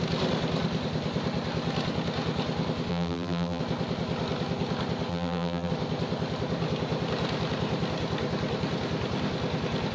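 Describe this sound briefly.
A belt-driven bakso meatball grinding machine runs steadily. Its drive motor and pulleys give a continuous mechanical hum with a rapid, even beat.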